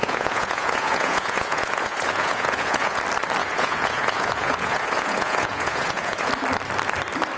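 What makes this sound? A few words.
audience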